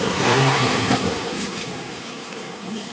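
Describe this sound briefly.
The 2005 Toyota Tarago ACR30's 2.4-litre four-cylinder engine being revved.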